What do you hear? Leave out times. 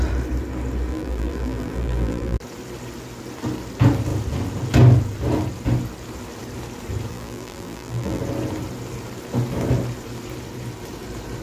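A curry simmering in a pan on a gas burner, a steady bubbling.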